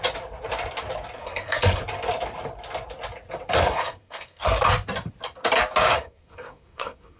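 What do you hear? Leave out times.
Irregular knocks, clicks and rustles of cardstock and die-cutting plates being handled on a craft desk while a small scrap of card is die-cut.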